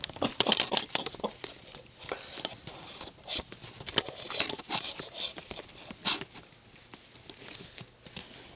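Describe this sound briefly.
Close rustling and scuffling of a cat being rubbed by hand while it squirms and paws.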